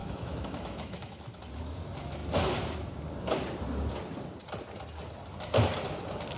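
Automated side-loader garbage truck running its diesel engine under load while the hydraulic arm lifts a trash cart and dumps it into the hopper. There are three sharp bangs as the cart is tipped and shaken, the loudest about five and a half seconds in.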